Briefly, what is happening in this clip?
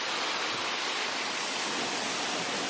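Steady rushing of a small mountain waterfall at low autumn flow, its water splashing onto rocks.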